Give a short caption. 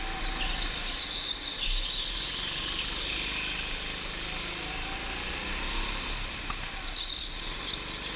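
Go-kart engine running hard on track, its pitch repeatedly rising and falling as the kart accelerates and slows, over steady wind and rolling noise.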